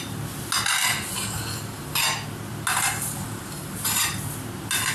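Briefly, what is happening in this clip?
A knife blade scraping and clicking against a plate while cutting set jelly into pieces: a series of short strokes at irregular intervals.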